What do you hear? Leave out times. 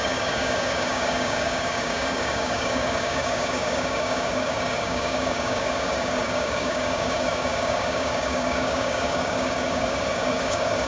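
Pellet grill's combustion fan running with a steady mechanical hum.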